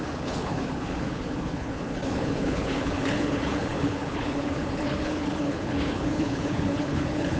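RATP MF67 Paris Métro train running past and pulling away into the tunnel. A steady loud rolling rumble with a held hum, and scattered clicks as the wheels cross rail joints.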